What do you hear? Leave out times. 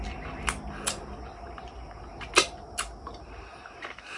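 Close-up mouth sounds of a person eating soft durian flesh: scattered wet smacks and clicks of the lips and tongue as he chews and sucks the fruit off his fingers.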